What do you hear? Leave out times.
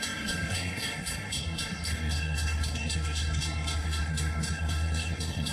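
Railroad crossing bell ringing steadily in rapid, even strokes over a low drone.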